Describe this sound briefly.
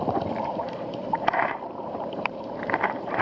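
Muffled sloshing and gurgling of shallow seawater recorded under water, full of irregular crackles and clicks.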